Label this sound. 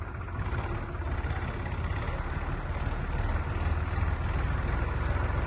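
tractor engine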